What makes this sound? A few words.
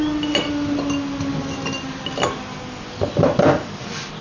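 siren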